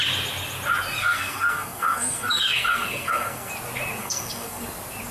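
Wild birds calling: two sharp calls that sweep down in pitch about two and a half seconds apart, and between them a run of about eight short, evenly spaced notes.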